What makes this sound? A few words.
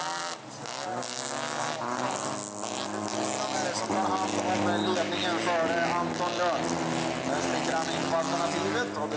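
race car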